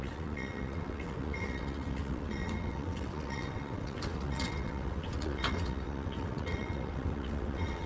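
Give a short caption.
Indian Pacific's stainless-steel passenger carriages rolling slowly past: a steady rumble of wheels on rail.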